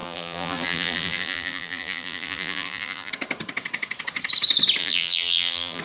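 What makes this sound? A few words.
bird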